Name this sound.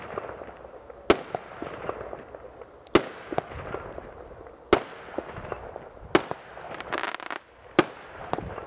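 fireworks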